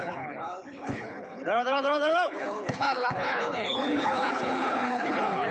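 Players and spectators shouting and chattering over one another during a volleyball rally, with one loud rising shout about two seconds in. A few sharp thumps of the ball being struck cut through the voices.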